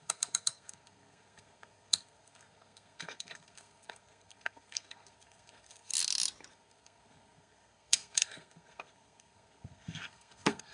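Heavy-duty ratcheting crimper clicking in irregular short groups as its handles are squeezed, crimping a cable lug onto a stranded copper wire. A brief burst of rasping noise comes about six and a half seconds in.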